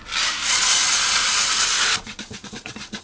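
Aerosol rice bran oil spray hissing into a frying pan: a brief spurt as it begins, then a steady spray of about a second and a half, followed by a few light clicks.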